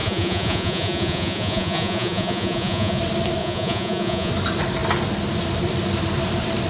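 Shrimp and vegetables sizzling on a hot steel teppanyaki griddle, with a few sharp clicks of a metal spatula and fork against the plate, over a faint steady hum.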